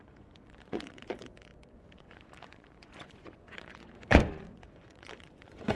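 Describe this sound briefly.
Things being unloaded from a car's open hatch and a folding stand being set up.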